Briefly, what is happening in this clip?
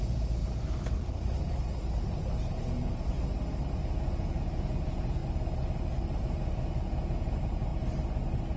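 Semi truck's diesel engine idling steadily, heard from inside the cab.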